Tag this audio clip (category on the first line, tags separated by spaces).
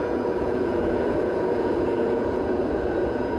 Soundscapes > Urban
tampere tram vehicle